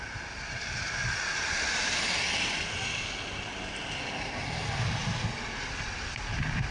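Hiss of car tyres on a wet road, swelling as a vehicle passes about two and a half seconds in and then fading. A single sharp click comes near the end.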